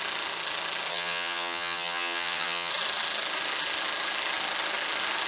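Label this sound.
impact wrench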